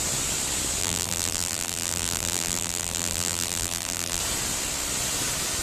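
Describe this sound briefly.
High-pressure jet of a gas pressure washer with a Honda GX690 engine, hissing steadily over the engine as it blasts paint and rust off a steel barrel.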